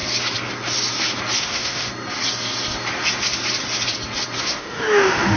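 DataVac electric duster blower running: a steady motor whine with rushing air as it blows dust out of a laptop's cooling fan. About four and a half seconds in it is switched off, and the pitch falls steadily as the motor winds down.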